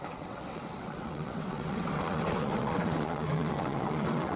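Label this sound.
train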